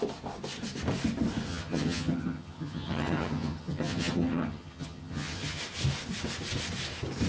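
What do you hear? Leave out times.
Bare hands rubbing a sheet of paper laid over an inked lino block, a dry brushing sound in many quick strokes with a couple of short pauses. This is hand burnishing, pressing the paper down so the ink transfers from the lino.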